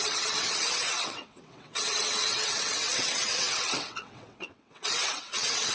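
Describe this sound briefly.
Angle grinder with an abrasive disc grinding the rusty steel head of a hammer held in a vise. It runs in several long stretches with brief breaks between, its motor whine wavering in pitch as the disc works the metal.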